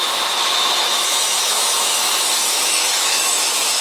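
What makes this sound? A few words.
table saw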